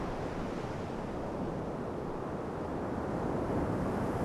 Soundscapes > Nature
WATRSurf-Gulf of Mexico Strong Surf, Breaking Waves, Shoreline 630AM QCF Gulf Shores Alabama Zoom H3VR
Early Morning waves, strong surf, Gulf of Mexico, Gulf Shores, Alabama. Surf at a distance of 25 yards away.